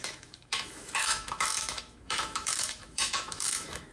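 Ratcheting torque wrench clicking in short runs as it tightens the valve body bolts on a GM TH350 transmission, with brief pauses between strokes.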